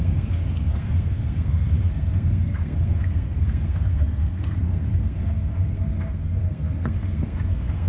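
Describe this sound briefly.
A car driving slowly through city streets.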